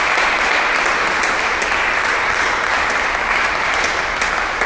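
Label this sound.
applause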